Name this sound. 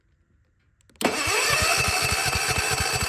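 generator starter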